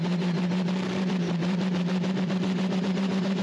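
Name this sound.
tractor engine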